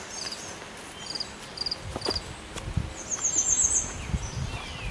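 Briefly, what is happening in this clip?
Wild songbirds singing in woodland.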